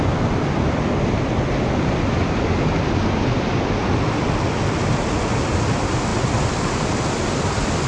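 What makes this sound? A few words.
waterfall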